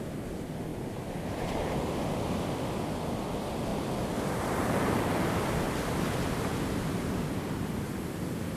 Komos Beach, Festos, Greece - Waves on Komos
During a windy night, the sound of the waves was captured. Due to the length of the beach there is a slight reverbation, as you can listen to the wave reaching the shore in tdifferent timings.
13 August 2017, ~02:00